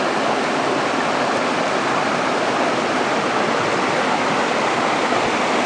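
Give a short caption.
A steady rush of stream water cascading over rocks and splashing into pools.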